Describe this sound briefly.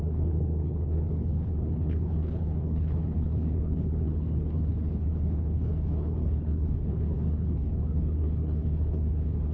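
Cabover Peterbilt 362 semi truck's diesel engine droning steadily at highway cruise, heard from the truck, with road noise under it.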